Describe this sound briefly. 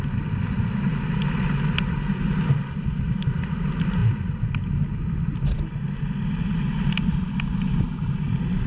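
Small boat's motor running steadily under loud rumbling wind and water noise on the microphone.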